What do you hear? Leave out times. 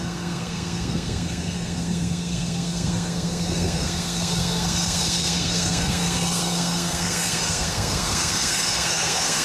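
Gulfstream G550's twin Rolls-Royce BR710 turbofans running at taxi power.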